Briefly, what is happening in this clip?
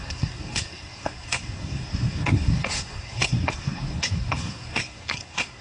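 A cleaver striking a thick wooden chopping block while working garlic cloves.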